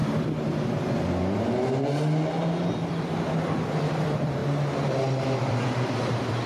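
R179 subway train accelerating out of the station on elevated track. Its propulsion whine rises in pitch about a second in, then levels off over the rumble of the wheels on the rails.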